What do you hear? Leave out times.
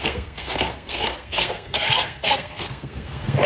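Fingers scraping and pressing thick freezer frost: a run of short, quick scrapes.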